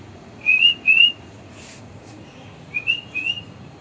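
Short, high whistled notes in two pairs: two quick rising notes about half a second in, then two more about two and a half seconds in.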